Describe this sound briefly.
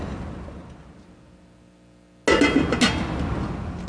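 Sharp clinks and knocks of communion ware being handled and set down on a stand, each ringing out in a large reverberant room.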